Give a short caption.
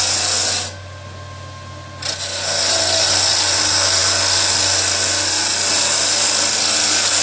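Turning tool cutting a spinning wooden bowl blank on a Charnwood W821 midi woodturning lathe.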